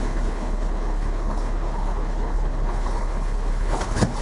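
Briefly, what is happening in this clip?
Steady low hum of a 2013 Ford Fiesta's 1.6-litre four-cylinder engine idling, heard from inside the cabin. In the later part there are scattered handling clicks and two sharp knocks close together.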